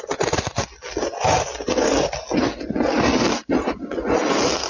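Close-miked chewing of a matcha-dusted ice cube: a dense run of crunching and crackling, with a few brief pauses between bites.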